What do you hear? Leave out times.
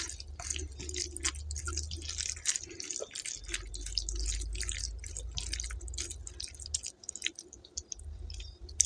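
Fingers squishing and mixing rice into runny dal, with many small wet squelching sounds.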